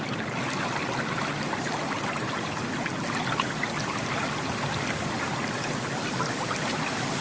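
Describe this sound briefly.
Steady, even rushing noise like running water, with a few faint clicks.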